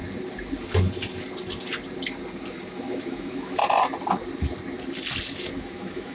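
Kitchen work: a few sharp knocks and clatters, then a short watery splash or hiss a little after five seconds.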